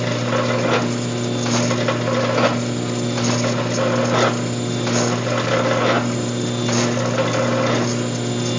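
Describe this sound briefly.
Hydraulic forging press running, its pump motor humming steadily while it squeezes a white-hot wootz steel ingot.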